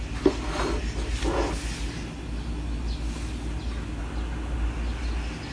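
A steel book clip snaps onto the edge of an open paperback with a sharp click a little under half a second in, followed by a couple of rustles of paper pages, over a steady low rumble.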